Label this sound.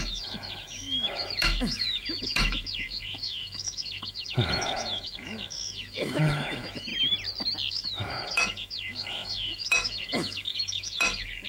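clinks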